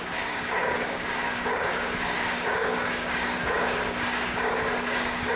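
A dog barking about once a second over a steady low hum.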